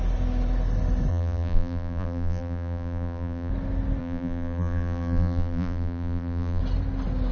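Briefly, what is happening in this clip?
Case compact track loader's diesel engine running steadily while it drives the hydraulics of a backhoe attachment as the boom and bucket move.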